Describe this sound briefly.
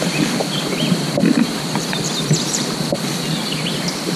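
Red Wattle pigs eating at a wooden feed trough: scattered chomping and grunts.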